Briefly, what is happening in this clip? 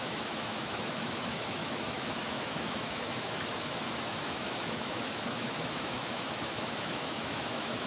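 Steady loud rushing of river rapids by a waterfall.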